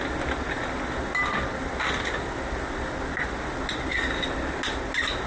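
Metal fork clinking and scraping against a ceramic salad bowl while a soft spread is worked into the salad: a scattering of light, irregular clinks, a few with a short ring.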